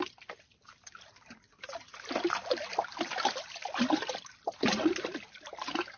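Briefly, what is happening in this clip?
Water splashing and dripping lightly around a small boat, with scattered small knocks and clicks.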